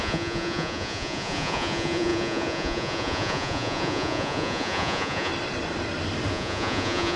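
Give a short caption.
Double-stack intermodal freight train rolling past.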